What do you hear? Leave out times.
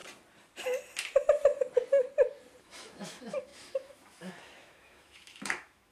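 A man laughing.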